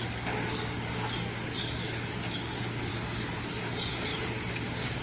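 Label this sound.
bird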